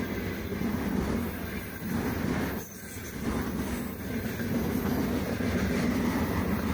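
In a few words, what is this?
freight train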